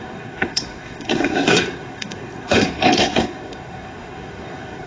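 Ceramic spoon knocking and clinking against cookware as a little cooking oil is spooned into a nonstick pan: a few light knocks, then two clusters of sharp, briefly ringing clinks about two and three seconds in.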